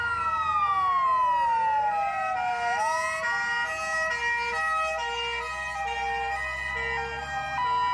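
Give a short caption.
Wailing sirens of an emergency convoy of police motorcycles and fire-brigade vehicles, several slow rising-and-falling sweeps overlapping and growing louder as they approach.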